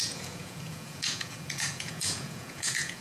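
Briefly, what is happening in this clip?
Hand work on an Abus C83 euro lock cylinder with a clip remover: irregular small metal clicks and ticks.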